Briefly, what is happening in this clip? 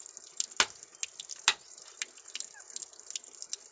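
Kitchen knife chopping on a wooden board, a few sharp knocks with the last one loudest.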